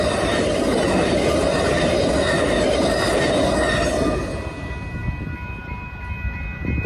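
Amtrak passenger train's bilevel cars rolling past over a grade crossing, wheels on rail, until the last car clears about four and a half seconds in and the noise drops away. The crossing's warning bell keeps ringing as steady tones after the train has gone.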